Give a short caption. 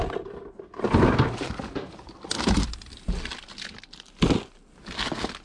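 Boxes being unpacked and rummaged through: objects knocking, scraping and clattering against each other.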